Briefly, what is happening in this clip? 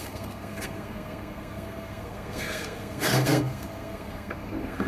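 Handling noise and small clicks as a pickup's metal output jack, on a white cable, is worked into a hole drilled in the side of an oud.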